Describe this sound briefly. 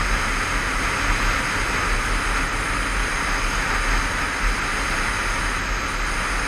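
Motorcycle riding at steady speed, a continuous rush of wind over the helmet-mounted microphone mixed with engine and road noise.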